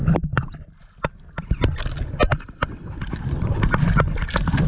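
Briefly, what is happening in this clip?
Water rushing along the hull of a moving outrigger fishing boat, with wind buffeting the microphone.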